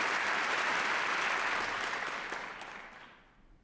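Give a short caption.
Theatre audience applauding a ballet number, rising just as the orchestra's last chord dies, holding steady.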